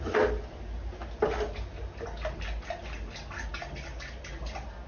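Water splashing and sloshing in a plastic bathtub as a baby monkey moves about in it. There is a loud splash about half a second in and another about a second later, then small splashes and drips.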